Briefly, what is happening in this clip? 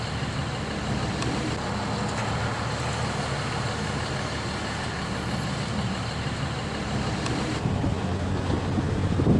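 A large engine running steadily, with a pitched low hum.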